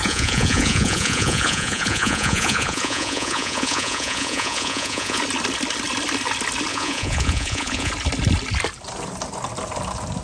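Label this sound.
garden hose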